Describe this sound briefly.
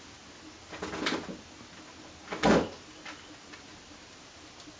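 Household kitchen clatter.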